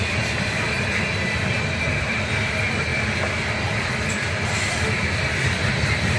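Steel wheels of a coal train's open-top hopper cars rolling steadily past on the rails, a continuous low rumble with a faint high whine over it.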